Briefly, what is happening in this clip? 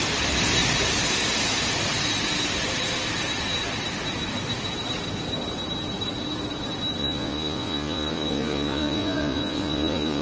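High-pressure water jets spraying inside and outside inverted 5-gallon bottles in a bottle rinsing and washing machine: a steady hissing spray over a thin, steady high whine.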